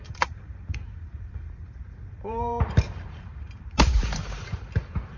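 Shotgun shot at a sporting clays target about four seconds in, loud and sharp with a ringing tail.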